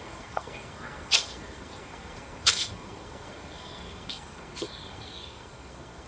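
Plastic trash-bag liner rustling and crackling in a few short bursts as someone rummages through a trash barrel by hand.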